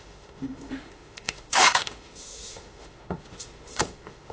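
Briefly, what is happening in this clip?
Squeegee scraping over vinyl decal film as the stripe is pressed down onto the paint, with short crinkles of the film.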